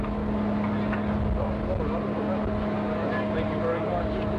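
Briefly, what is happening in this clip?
Steady machinery hum with a noisy background and indistinct voices.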